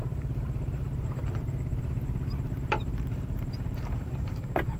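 A steady low engine drone with an even pitch, broken by two sharp knocks about two and a half and four and a half seconds in.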